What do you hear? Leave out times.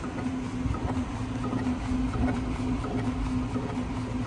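SAGA A3 Pro decal cutting plotter running as it cuts sticker labels.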